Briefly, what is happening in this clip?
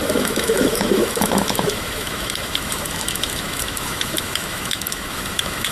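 Underwater reef crackle: a steady scatter of sharp clicks and pops, typical of snapping shrimp.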